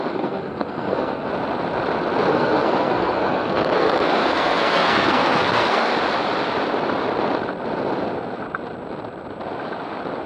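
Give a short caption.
Airflow rushing over the microphone of a camera mounted on a hang glider in flight. It swells in gusts.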